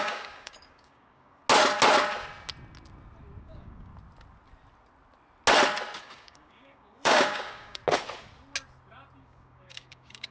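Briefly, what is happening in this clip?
Nine-millimetre Glock 19 pistol with a Ramjet muzzle compensator firing 115-grain Federal rounds in quick double taps.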